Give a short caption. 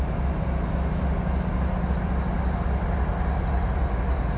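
GE ES44AC diesel-electric locomotive with its V12 diesel engine running steadily as it rolls slowly past at close range, a deep rumble with a constant low hum.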